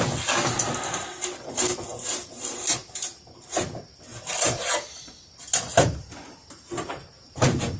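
Drawknife shaving a wooden plank: a string of short scraping strokes at uneven spacing as the gain is cut at the plank's end.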